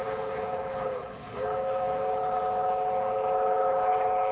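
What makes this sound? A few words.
steam whistle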